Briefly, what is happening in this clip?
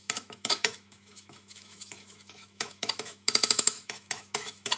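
Metal spatula stirring and scraping Massaman curry paste into frying coconut cream in a wok. It opens with a steady sizzle and a couple of knocks.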